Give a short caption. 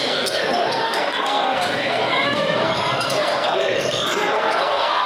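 A basketball bouncing on a hardwood gym floor under a steady hubbub of many voices and crowd chatter echoing in the gymnasium.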